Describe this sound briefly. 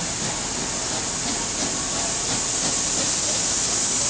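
A steam-hauled heritage train passes, led by NSW locomotive 3642 with 3526 at the rear: a steady loud hiss of steam mixed with the noise of the train rolling over the rails.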